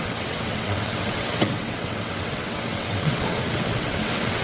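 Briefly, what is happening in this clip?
Threadfin fish being cut into steaks with a cleaver on a thick wooden chopping block.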